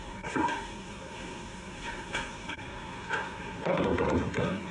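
Aluminium tube pan of melting sugar knocking and scraping on a gas stove's grate as it is swirled by hand. There is a louder clatter a little under four seconds in, as the pan comes down on the grate.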